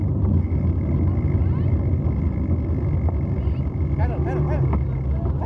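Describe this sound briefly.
Steady rumble of bicycle tyres rolling down a dirt road, mixed with wind noise on a bike-mounted microphone, with small scattered ticks and rattles.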